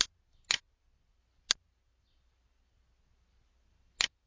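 Computer mouse buttons clicking, about half a dozen separate sharp clicks: a few in the first two seconds, then a cluster near the end.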